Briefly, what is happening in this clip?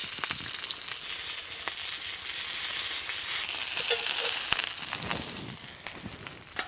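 Banana-leaf-wrapped pomfret parcels sizzling in oil on a flat griddle pan, with occasional clicks and scrapes of a metal spatula as they are turned.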